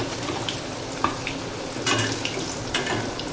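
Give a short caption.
Bread-potato rolls deep-frying in hot oil in a steel pot: a steady sizzle and bubbling with scattered crackles. A few sharper clicks come as a steel slotted spoon ladles oil over the tops of the rolls.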